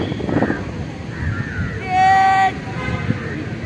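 A single loud, steady horn toot about two seconds in, lasting under a second, over a background of distant voices.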